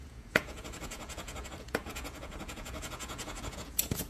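Coin scraping the silver scratch-off coating from a lottery ticket, in rapid back-and-forth strokes that start about half a second in. A sharp tap sounds as the coin strikes the card, and another comes near two seconds in.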